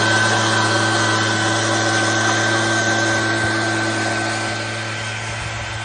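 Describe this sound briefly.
Handheld leaf blower running steadily at full speed, its constant note slowly growing fainter as it moves away.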